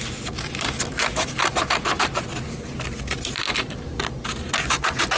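Small scissors snipping through drawing paper: a run of short, irregular snips as the paper is turned and cut.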